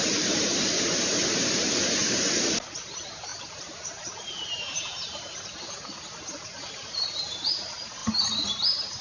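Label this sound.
birds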